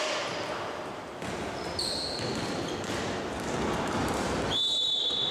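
Basketball being bounced on a court in a large echoing sports hall, amid general game noise. There is a brief high squeak about one and a half seconds in and a long, steady high-pitched tone from about four and a half seconds in.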